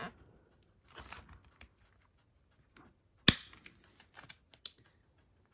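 Light handling of a Blu-ray digipack's plastic disc trays and discs: faint rustles and taps, with one sharp click a little past halfway and a smaller click near the end.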